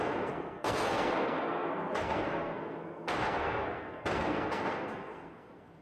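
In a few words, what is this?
pistol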